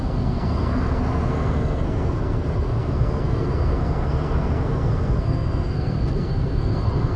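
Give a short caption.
1978 Mack CF611 fire truck's turbocharged Mack ENDT673 Thermodyne diesel, heard from inside the cab, pulling away and working up through the gears of its Spicer 5-speed, the engine note dropping and climbing again at each shift.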